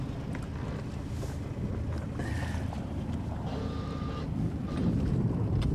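Wind rumbling on the microphone over water washing past a small sailboat's hull while it is under way.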